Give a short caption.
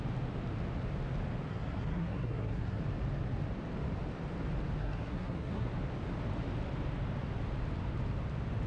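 Heavy rain falling: a loud, steady, unbroken rush with a deep low rumble underneath.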